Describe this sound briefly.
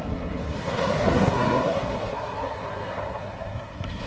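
Small waves breaking and washing up a cobble beach, the surf swelling and easing in several surges.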